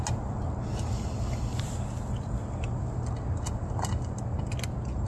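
Cats crunching dry food from a bowl: scattered sharp clicks over a steady low rumble.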